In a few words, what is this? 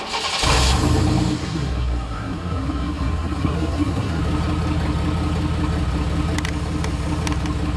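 truck engine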